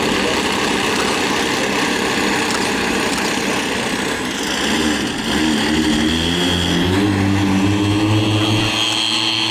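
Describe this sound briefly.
Engines of a twin-engine radio-controlled model warbird, built as a Grumman F7F Tigercat replica, running as it taxis on grass.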